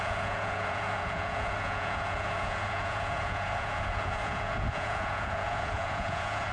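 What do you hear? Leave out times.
Farm tractor pulling a row crop sprayer, its engine and the sprayer running steadily with a constant hum under a dense rushing hiss while it sprays.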